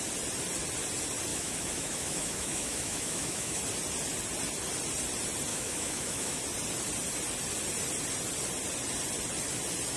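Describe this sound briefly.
Steady rush of river water pouring over a concrete weir.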